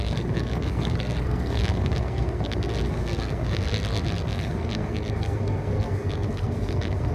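Car cabin noise while driving: a steady low engine hum with road and tyre noise.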